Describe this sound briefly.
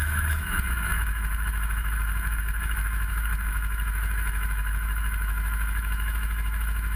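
Kawasaki ER-6f's parallel-twin engine running at low speed as the bike rolls slowly.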